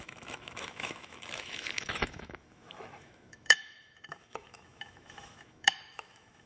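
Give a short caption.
A spoon stirring chopped corn salsa in a glass bowl: soft, moist rustling and scraping of the vegetables.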